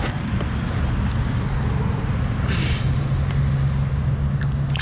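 A steady low rumble runs throughout. Brief splashing of water comes as a small bass is lowered into a creek and let go.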